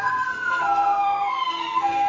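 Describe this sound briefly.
Several fire engine sirens sounding at once.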